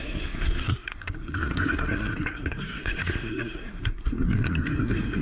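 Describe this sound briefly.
Scuba diver breathing through a regulator underwater.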